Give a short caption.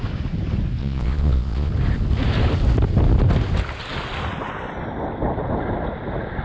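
Wind buffeting the microphone of a rig-mounted action camera, over water rushing and splashing against a windsurf board sailing fast through chop in a 15–20 knot wind.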